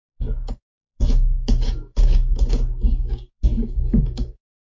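Hands fitting a plastic propeller onto a drone motor shaft and threading the prop nut down by hand: light, irregular clicks and rattles in four short bursts.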